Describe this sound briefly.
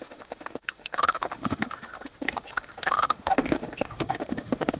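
Slate pencils being bitten and chewed close to the mouth: bursts of crisp crunching and clicking, one chewing run after another.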